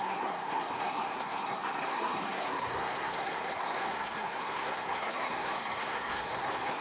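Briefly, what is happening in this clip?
Electric-powered cargo cable car running along its cable: a steady, loud mechanical rattle with a fast, even ticking from its drive and the pulleys running on the wire rope.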